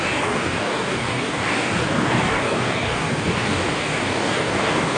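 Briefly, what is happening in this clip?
Heavy rain pouring in a strong windstorm, with wind gusts buffeting the phone microphone.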